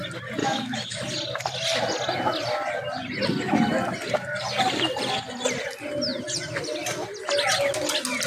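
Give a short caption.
Small birds chirping, with doves cooing.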